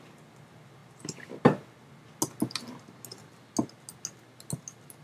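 Keys of a computer keyboard being typed: a string of short, irregularly spaced clicks starting about half a second in, as a filename is typed.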